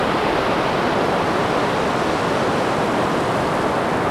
Soundscapes > Nature
Calmer North Sea waves rolling onto the shore, steady and relaxing soundscape.